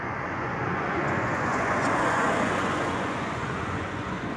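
Aircraft passing overhead: a rushing jet noise that swells to its loudest about two seconds in, then fades.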